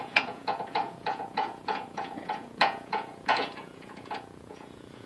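Light metallic clicking, about three or four clicks a second, each with a short ring. It comes from a steel keyway broach being worked by hand in the bore of an aluminium pulley, and the clicking stops a little over halfway through.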